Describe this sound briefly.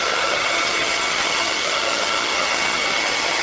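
Handheld blow dryer running steadily to dry wet paint on a wooden cut-out: a loud rush of air with a steady high whine.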